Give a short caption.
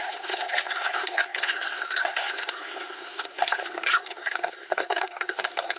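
Household kitchen cleaning: a cloth wiping an enamel stove and tiles, and a plastic cup and dishes knocking and clattering at a steel sink with the tap running. The clatter comes as many short, irregular knocks.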